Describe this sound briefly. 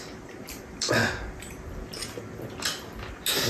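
People eating rice-cake tteokbokki.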